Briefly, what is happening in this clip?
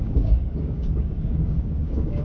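Long Island Rail Road electric commuter train running at speed, heard from inside the passenger car: a steady low rumble with scattered clicks of the wheels over the rails.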